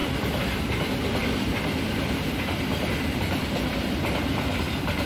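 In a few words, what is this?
train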